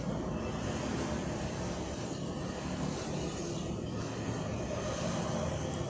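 Steady low background rumble with no distinct strokes or clicks.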